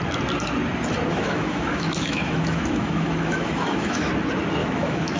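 Steel ladle stirring a thick curry in a steel kadai: liquid sloshing and dripping over a steady low hiss, with a few short clicks of the ladle against the pan.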